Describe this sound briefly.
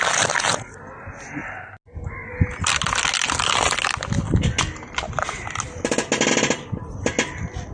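Bursts of crackling and squelching as a tractor tyre rolls over and crushes eggs and water-gel beads on concrete. Between the bursts, crows caw repeatedly.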